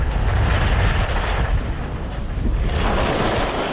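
Wind buffeting the microphone of a moving skier's camera, with the hiss of skis scraping across groomed snow that swells twice, about a second in and again near the end.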